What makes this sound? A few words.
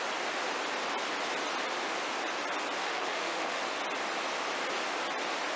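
rain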